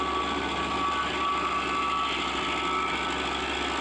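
Shaver SC-50 stump grinder running steadily under tractor power: the engine and the spinning cutter wheel make a constant mechanical din with a steady high whine over it.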